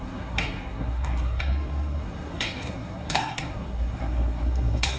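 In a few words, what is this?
wrench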